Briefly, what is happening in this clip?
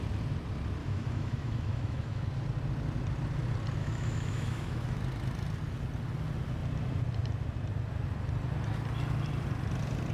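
Motorbike engine running steadily while riding through town traffic, with a strong low rumble from the engine and wind over the microphone on the moving bike.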